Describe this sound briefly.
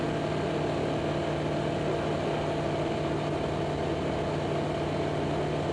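Single-engine light airplane's piston engine and propeller running steadily, heard from inside the cockpit.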